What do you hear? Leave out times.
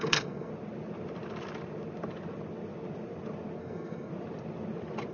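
A hand blade shaving thin strips off the edge of a piece of leather on a cutting mat: a scatter of short scrapes and clicks.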